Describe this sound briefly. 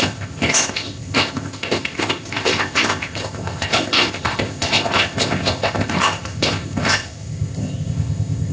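Silicone spatula stirring still-solid chocolate pieces in a stainless-steel saucepan.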